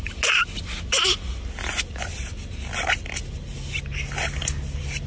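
Two short, breathy cough-like vocal bursts close together about half a second in, over a low steady rumble, followed by a few faint small sounds.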